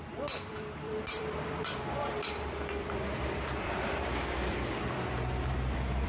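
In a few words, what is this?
hammer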